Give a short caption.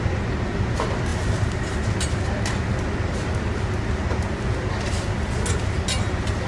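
Steady low rumble of a busy kitchen with a gas burner on high flame, broken by scattered sharp clacks as lobster shells knock against a stainless steel pan and the stockpot while the lobsters are dropped into boiling water.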